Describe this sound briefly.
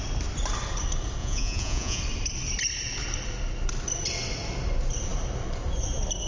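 Badminton doubles rally: sneakers squeak again and again on the court floor, with sharp taps of rackets striking the shuttlecock. A steady low hum runs underneath.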